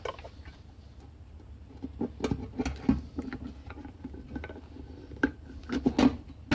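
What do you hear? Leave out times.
Hand pop-rivet gun setting pop rivets in a painted rocker cover: repeated clicks and clacks as the handles are squeezed, with a few louder snaps.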